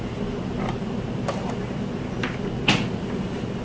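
A few faint clicks and taps from a flat iron and paddle brush being handled while straightening hair, the loudest about three seconds in, over a low steady hum.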